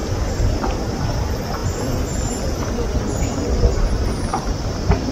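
Open-air street ambience: a steady low rumble with a faint, steady high insect drone over it and a few light ticks scattered through.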